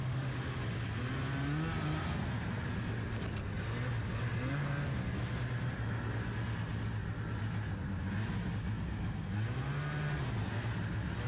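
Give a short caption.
1975 Arctic Cat Panther 440 snowmobile's two-stroke twin engine running under way through deep snow, its pitch rising and falling with the throttle.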